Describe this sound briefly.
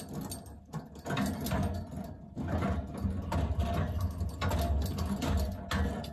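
A budgerigar at its wooden bead-and-bell toy: a dense run of clicks and rattling chatter in two long stretches.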